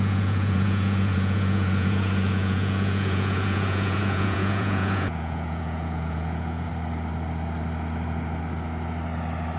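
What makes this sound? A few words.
tractor engine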